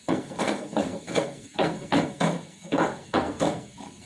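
A coconut shell knocked hard again and again, about ten sharp knocks at two to three a second, stopping a little before the end.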